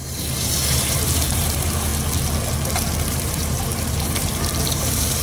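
Sablefish fillets sizzling steadily in hot oil in a skillet, with a steady low hum underneath.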